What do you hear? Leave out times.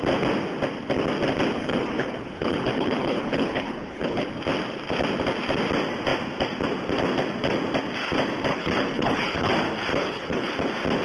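Fireworks going off in a dense, continuous barrage: rapid bangs and crackling from many aerial bursts overlapping without a pause.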